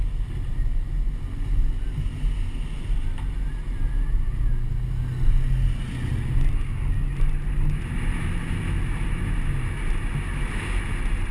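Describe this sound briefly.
Pickup truck driving slowly, with engine hum, tyre noise and wind buffeting a camera mic mounted on the outside of the truck.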